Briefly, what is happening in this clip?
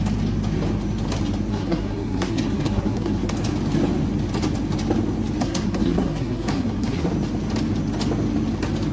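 Automatic vertical packing machine for washing powder running: a steady low machine hum with constant irregular rattling clicks.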